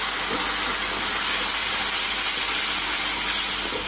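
Onion-tomato masala paste with chilli powder, turmeric and ginger-garlic paste frying in hot oil in a kadai, stirred with a wooden spatula: a steady sizzle that eases slightly toward the end. The paste is being cooked down until the oil separates.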